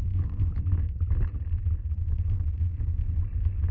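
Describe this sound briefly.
Mountain bike riding down a leaf-covered dirt trail, heard as a steady low wind rumble on the microphone with tyre noise.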